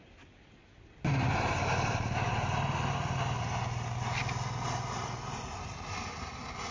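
A motor engine running, cutting in suddenly about a second in with a steady low hum, then slowly fading.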